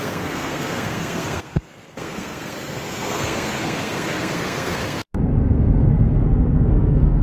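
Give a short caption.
Rushing river water, a steady hiss.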